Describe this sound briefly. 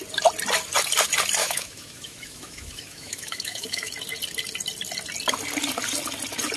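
Water pouring from a bamboo spout into a stone basin while hands swish and splash spinach leaves through the water. Three louder spells of splashing stand out over a steadier running trickle.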